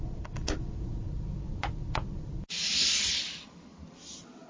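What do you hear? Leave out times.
Plastic makeup cases and tools being handled: a run of sharp clicks and taps from compact lids and cases, broken by a couple of longer rubbing or scraping stretches and a short ringing clink.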